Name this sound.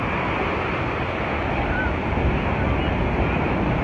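surf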